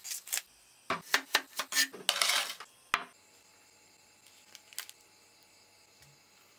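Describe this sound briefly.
Kitchen preparation sounds: a spoon clinking and scraping in a small ceramic bowl as seasonings are mixed.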